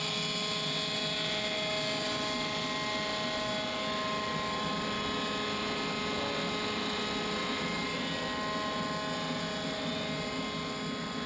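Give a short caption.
Homemade turbocharger gas turbine running steadily with no load, turning only its nylon reduction gears: a steady rushing noise with several steady whining tones over it.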